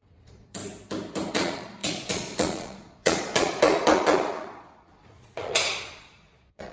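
A hammer striking in quick runs of blows, as when parts are knocked together during flat-pack bed assembly: about eight blows, then six more after a short pause, then a single blow.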